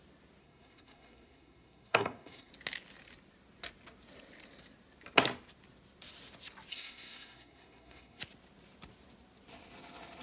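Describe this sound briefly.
Felt-tip marker tapping and scratching on a paper worksheet as points are plotted and a line is drawn, mixed with handling rustles of paper and the handheld camera: about half a dozen sharp taps and a few short scratchy strokes.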